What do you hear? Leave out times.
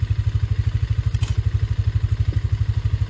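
1997 Polaris Sportsman 500 ATV's single-cylinder four-stroke engine running steadily at low revs.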